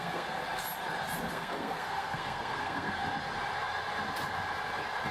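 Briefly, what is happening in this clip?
Steady running noise of a moving passenger rail car heard from inside the carriage, with a few faint clicks and rattles.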